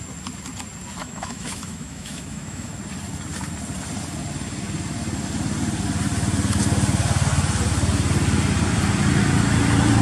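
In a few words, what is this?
engine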